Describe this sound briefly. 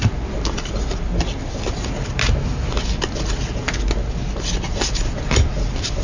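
Stack of football trading cards being flipped through one at a time in the hands: faint sliding of card against card, with scattered light clicks as edges snap, a few of them sharper.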